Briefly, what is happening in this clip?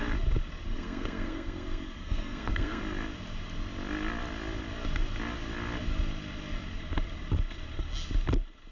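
KTM 250 SX two-stroke dirt bike engine racing, its revs climbing and falling over and over as the throttle is worked.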